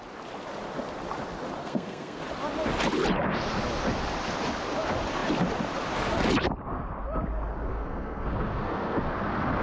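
River rapid: rushing white water growing louder as the boat runs into the standing waves, with waves splashing over the bow and wind rumbling on the microphone. About two-thirds of the way through the sound turns duller as water washes over the camera.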